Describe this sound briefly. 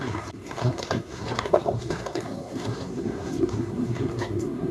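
Hand squeezing and crushing soft hydrophobic chalk powder, giving an irregular run of crumbly crunches and sharp crackling clicks, over a faint steady low hum.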